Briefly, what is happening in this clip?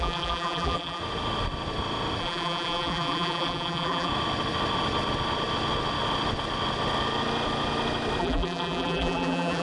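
Motorcycle engine running steadily while riding, heard with heavy wind rush on the bike-mounted microphone.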